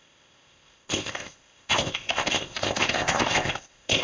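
Computer keyboard typing in rapid keystrokes: a short burst about a second in, then a longer run of typing from about two seconds until shortly before the end.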